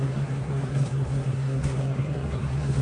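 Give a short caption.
A steady low engine hum, holding one pitch without change, under wind and water noise.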